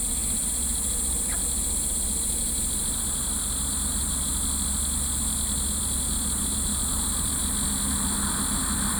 貢寮區福隆村, New Taipei City - Night road
Night road, Traffic Sound, Cicadas
New Taipei City, Taiwan, 29 July 2014, 18:50